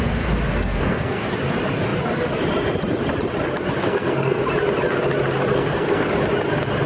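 Steady road traffic noise from cars on the street alongside: engines and tyres, with a low hum.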